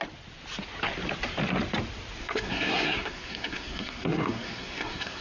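Hard plastic clicks and rubbing as the motor head of a RIDGID Pro Pack wet/dry shop vac is unlatched and lifted off its collection tub: a sharp click at the start, a short scrape in the middle, and a louder knock about four seconds in as the head is set down.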